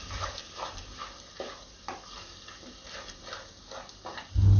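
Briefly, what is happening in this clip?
A spatula stirring and scraping a thick curd-and-tomato masala in a non-stick kadai, with irregular clicks of the spatula against the pan.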